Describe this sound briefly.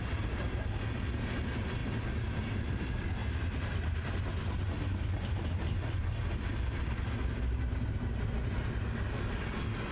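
A long freight train's cars rolling past: covered hoppers, an autorack and tank cars. Their steel wheels make a steady loud rumble on the rails, with repeated clicks over the rail joints.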